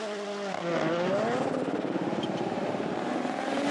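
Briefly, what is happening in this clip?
Rally cars at racing speed on gravel stages. A car's engine passes close with its pitch dropping.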